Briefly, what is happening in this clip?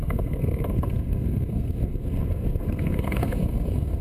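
Steady loud rush of the airflow buffeting the wing-mounted camera's microphone on a hang glider in flight.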